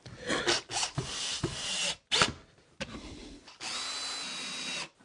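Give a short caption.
Cordless drill-driver driving screws into wooden corner blocks, in several short bursts broken by sudden cuts.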